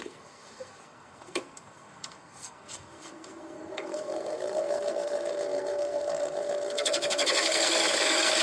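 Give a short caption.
Wood lathe motor spinning up with a steady hum.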